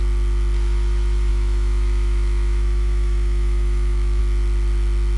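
Steady electrical mains hum: a low drone with a stack of evenly spaced higher tones, unchanging throughout.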